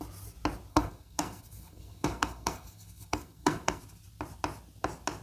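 Chalk writing on a chalkboard: an irregular run of sharp taps and short scratches as each character stroke is made.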